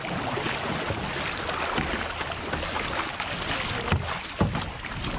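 Water splashing and rushing along the hull of a K2 racing kayak as the paddlers dig in and pick up speed, with irregular paddle-blade splashes and a couple of louder knocks near the end. The sound cuts off abruptly about five seconds in.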